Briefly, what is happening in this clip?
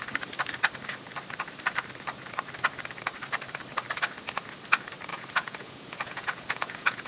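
Fingers tapping the keys of a small handheld calculator: a fast, irregular run of light clicks.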